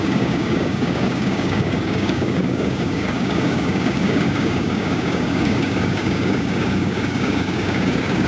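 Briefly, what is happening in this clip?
New Holland combine harvester running steadily while cutting wheat: a constant drone of its engine and the header and threshing machinery.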